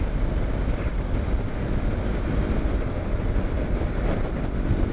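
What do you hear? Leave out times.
BMW R1200 GSA boxer-twin motorcycle running at road speed, its low engine drone steady under the rush of wind over the microphone.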